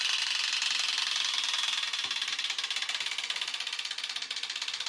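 Clockwork spring motor of a Wilko wind-up toy shark running down: a fast, buzzing rattle of gear and ratchet clicks that drives its flapping tail. The clicks slow and grow more distinct toward the end as the spring unwinds.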